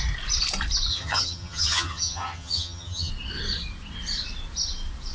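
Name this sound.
water splashing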